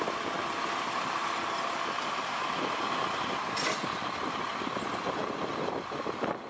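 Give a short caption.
International DT466 diesel engine running steadily, driving the hydraulics while the Altec aerial boom and bucket are worked from the bucket controls.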